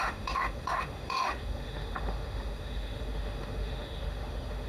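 Metal ladle stirring in a big metal pot of crab rice porridge, with four sharp clanks of metal on metal in the first second and a half, then quieter stirring.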